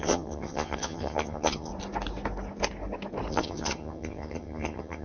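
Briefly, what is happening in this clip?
Close-miked chewing and mouth noises of someone eating rice and fish curry by hand: many small wet clicks and smacks at an irregular pace, over a faint steady hum.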